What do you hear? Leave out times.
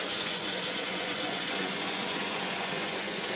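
N gauge model trains, among them a Graham Farish model of the Duchess of Hamilton, running on the track: small electric motors and wheels on the rails, with a steady hum underneath.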